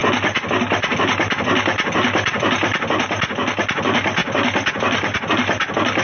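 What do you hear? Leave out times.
22 HP Fazal diesel engine, a Ruston Hornsby-type old horizontal diesel, running steadily with a rapid, even beat.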